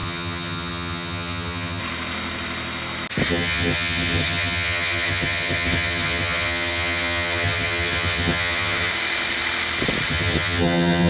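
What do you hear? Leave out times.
Makita cordless impact driver with a 4 mm steel drill bit, drilling an air hole through a thin steel fire-pit plate under firm pressure. It runs steadily.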